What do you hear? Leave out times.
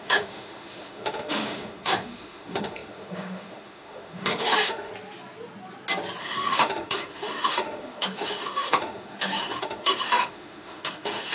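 Steel spoon stirring rice and water in an aluminium kadhai, with irregular clinks and scrapes against the pan.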